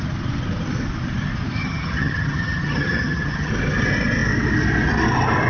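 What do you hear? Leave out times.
A car driving along the street close by, a steady low rumble of engine and tyres.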